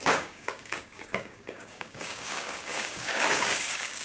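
Unpacking a cardboard shipping box by hand: a run of short knocks and rustles from the box flaps and contents, then, from about two seconds in, steady crinkling of the clear plastic bag around a garment being lifted out.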